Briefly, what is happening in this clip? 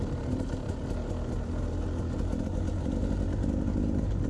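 Off-road motorcycle engine running under way on a trail, a continuous drone whose pitch drifts up and down with the throttle.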